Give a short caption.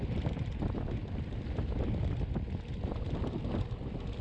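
Wind buffeting the microphone of a camera riding on a moving mountain bike, over the bike's rumble and rattle on a dirt road.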